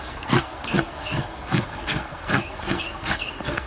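A knife blade scraping hair off a raw cow hide laid on a wooden board, in quick regular strokes, about two and a half a second.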